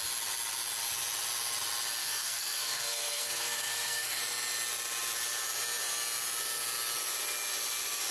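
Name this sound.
angle grinder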